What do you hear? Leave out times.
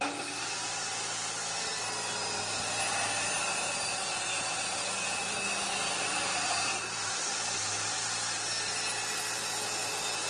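A table saw in three edited stretches.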